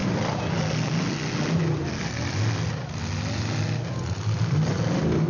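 Several demolition derby cars' engines running and revving loudly together, rising and falling in pitch.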